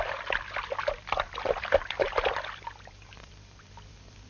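River water splashing and sloshing as a small animal flounders after falling in. The splashing is busy for about three seconds, then dies down to faint rippling.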